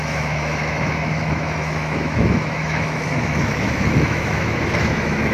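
Dump truck's diesel engine running steadily as the truck moves slowly over soft ground with its bed raised, with a couple of dull thumps partway through.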